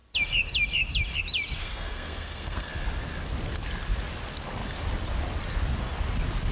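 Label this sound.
bird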